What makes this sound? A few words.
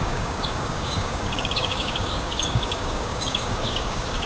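bird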